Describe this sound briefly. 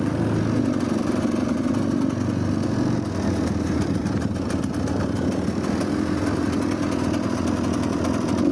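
Dirt bike engine running while being ridden on a trail, its revs rising and falling with the throttle.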